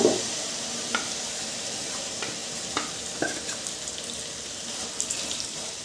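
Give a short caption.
Grated jaggery sizzling as it drops into hot ghee in a non-stick kadhai: a steady hiss that slowly fades. A few light knocks come from the steel bowl and wooden spatula against the pan.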